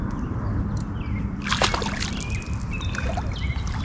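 Water splashing and sloshing as a hooked carp is played at the surface close to the wading anglers, with a burst of splashes a little before the middle, over a steady low rumble.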